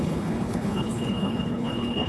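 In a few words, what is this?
diesel locomotive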